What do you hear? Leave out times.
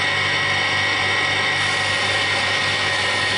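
Belt-driven buffing machine running steadily, a low hum with a high whine from its spinning stitched cloth mops, while a small metal part is held against one mop and polished.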